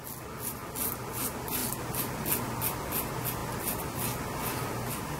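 Wolfman WR1-OC safety razor with a Polsilver Super Iridium blade scraping through lathered stubble in short, quick strokes, about four a second; faint.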